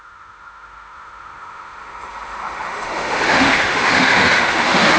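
UT-440R electric multiple unit approaching and passing close by at speed. It grows steadily louder and is loudest from about three seconds in, when the cars go past with rapid clicking of wheels on the rails, then eases off near the end.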